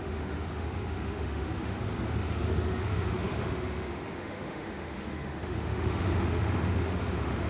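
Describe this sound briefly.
State Railway of Thailand diesel locomotive's engine running deep and loud as it hauls a passenger train out of the platform.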